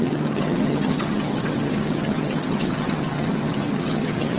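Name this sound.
thunderstorm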